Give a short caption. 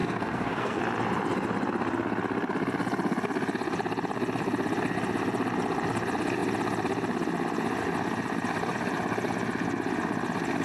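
Mil Mi-171Sh helicopter's twin turboshaft engines and main rotor running loud and steady on the ground.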